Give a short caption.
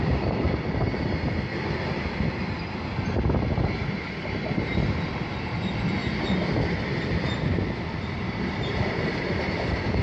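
Freight train of covered Ferrywagon bogie wagons rolling past close by.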